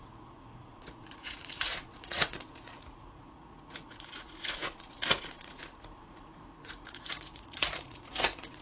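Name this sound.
card packaging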